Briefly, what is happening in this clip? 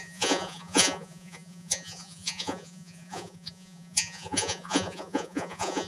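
A spatula knocking and scraping against a steel cooking pot while potatoes and masala are stirred. The clinks come irregularly, in clusters, over a steady low hum.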